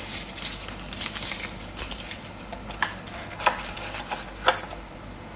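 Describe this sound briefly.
Hands handling a flashlight's cardboard gift box, paper manual and lanyard: scattered light clicks and taps.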